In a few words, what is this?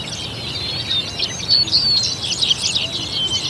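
bird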